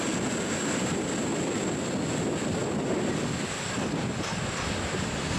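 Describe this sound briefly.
An Endeavour-class diesel railcar pulling away from the platform and passing close beneath, its diesel engine running under power as it accelerates.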